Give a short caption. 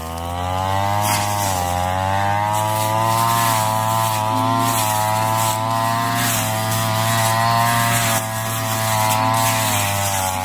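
Ryu backpack brush cutter's small engine running hard.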